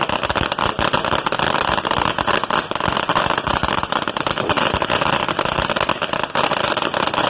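Ground fireworks fountain spraying sparks with a dense, continuous crackle of rapid small pops, after a brief break right at the start.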